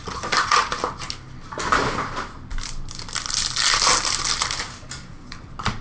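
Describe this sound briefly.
Upper Deck SPx hockey card packs being torn open and their wrappers crinkled, in a run of short tearing and rustling bursts as the cards are handled.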